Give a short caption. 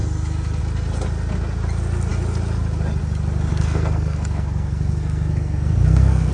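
Jeep Wrangler TJ's engine running low and steady as the Jeep crawls down a rock slab.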